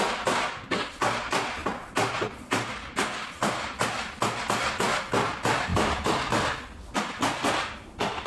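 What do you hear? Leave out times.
Rapid hammering at a stainless steel door frame being fitted.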